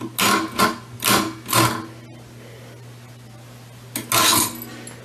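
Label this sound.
record changer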